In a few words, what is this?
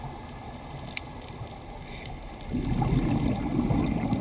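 scuba bubbles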